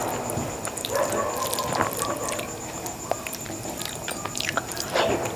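Close-up chewing and wet mouth sounds of a person eating rice mixed with kadhi by hand, with small clicks throughout and a brief louder noisy sound right at the start.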